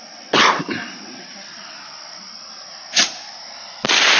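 Firecrackers going off. There is a sharp bang about half a second in with a smaller crack just after it, and another single bang a little past three seconds. Near the end a rapid run of loud pops begins.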